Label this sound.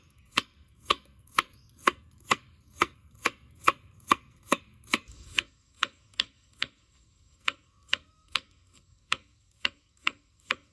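knife chopping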